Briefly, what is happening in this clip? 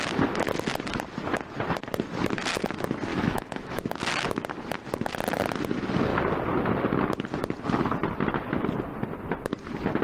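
Fireworks display: aerial shells bursting in a dense, unbroken run of sharp, overlapping bangs.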